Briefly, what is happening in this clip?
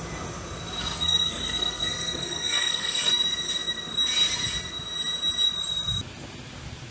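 Railway carriage wheels squealing on the rails as a steam-hauled train of wooden-bodied teak coaches rolls past over a low rumble.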